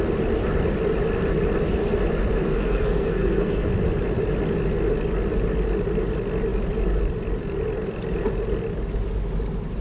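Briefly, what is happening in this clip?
Steady wind rumble and road noise on a bicycle-mounted camera's microphone while riding, with a vehicle engine humming along for much of it.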